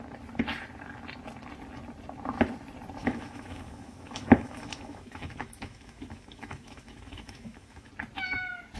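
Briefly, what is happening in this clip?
A wooden spoon knocks and scrapes in a pot as whole cranberries are mashed and simmered.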